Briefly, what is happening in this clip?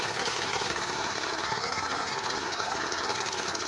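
F170 4 hp single-cylinder diesel engine running steadily.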